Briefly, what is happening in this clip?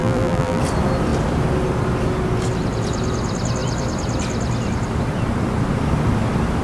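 Outdoor background noise: a steady low rumble and hiss.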